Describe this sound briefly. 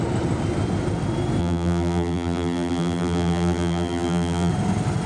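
Diesel locomotive running with a train, its engine giving a steady heavy rumble.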